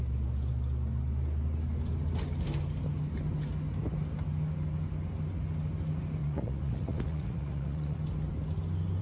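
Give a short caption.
Supercharged VW G60 four-cylinder engine of a first-generation Golf Cabrio, heard from inside the cabin while driving, with road noise: a steady low drone that shifts in pitch a few times as the speed changes.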